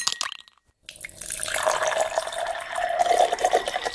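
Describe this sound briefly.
A few clinks of ice dropped into a glass.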